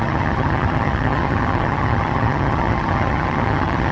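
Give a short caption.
Light single-engine propeller airplane's engine and propeller droning steadily, heard from inside the cockpit with rushing air noise.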